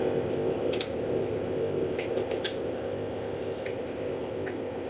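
A handful of light, separate button clicks as the signal source is switched from a sine wave to a square wave, over a steady low hum from the bench equipment.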